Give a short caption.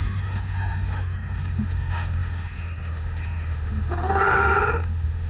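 Baby vervet monkeys screaming. There is a quick run of about six short, very high-pitched squeals.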